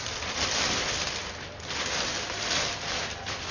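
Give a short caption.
Thin clear plastic wrapping crinkling and rustling in irregular bursts as it is pulled off by hand.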